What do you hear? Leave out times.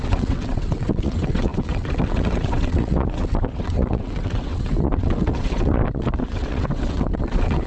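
Wind rushing over a rider-worn camera's microphone on a downhill mountain bike at speed, over the rumble of the tyres and bike on a rough dirt trail. The noise is steady and loud, with brief dips.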